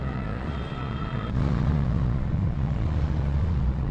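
Busy road traffic, with the engines of passing motorbikes and auto-rickshaws rumbling steadily. A steady high-pitched tone sits over the traffic at first and stops with a click about one and a half seconds in.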